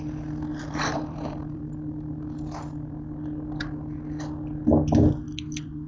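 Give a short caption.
Plastic instant-ramen packets crinkling as they are handled and opened.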